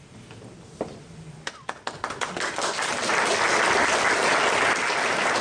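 Audience applause: a few scattered claps about two seconds in, quickly building to steady, full applause from about three seconds on.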